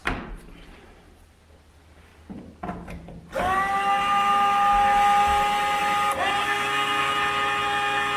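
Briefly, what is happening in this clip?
AA batteries clicking and knocking into the battery holder of a Ladies First automatic chicken door.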